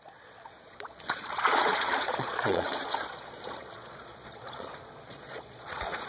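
Water splashing and sloshing from a dog swimming close by, loudest about one and a half to two and a half seconds in, with a few sharp knocks.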